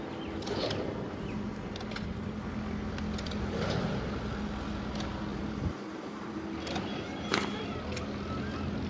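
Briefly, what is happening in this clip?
A steady engine drone with occasional sharp clicks.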